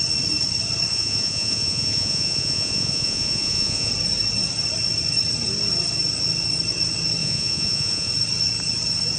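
Steady high-pitched insect drone in the forest, two unbroken shrill tones that hold level throughout, over a low steady rumble.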